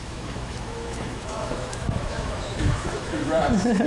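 Footsteps on a hard studio floor: a sharp low thud about two seconds in and a few softer thuds after it, over quiet room tone. Faint voices rise near the end.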